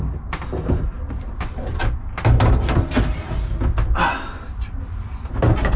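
Knocks and clunks of hard objects being handled and set down, with two heavier thumps about two seconds in and near the end.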